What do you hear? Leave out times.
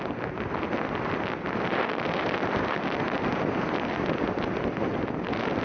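Wind rushing over the microphone of a rider's head-mounted camera as the horse moves across the field, with a few short, sharp, louder moments.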